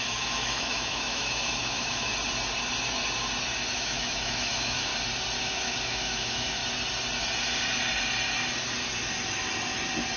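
Ganesh Cyclone 32CS CNC turning center running with a steady hum and hiss while its main-side axes are jogged through their travel.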